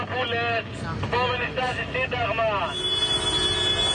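A man calling out over the low rumble of tractors on the road. About three seconds in, this gives way to a steady, held high tone.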